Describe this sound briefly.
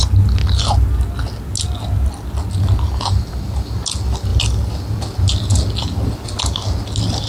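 Close-up chewing of a mouthful of chicken biryani and fried chicken, with many short wet mouth clicks and smacks throughout, over a low steady hum.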